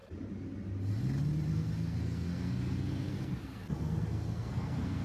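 Axis A22 wake boat's inboard engine accelerating to tow a wakeboarder. It picks up about a second in, dips briefly near four seconds, then runs steadily under load.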